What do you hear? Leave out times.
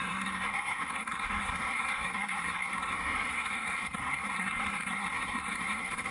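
FS2.0 open-wheel race car's engine heard onboard at speed while lapping a circuit. Its pitch repeatedly climbs and drops as the car accelerates and slows through the gears.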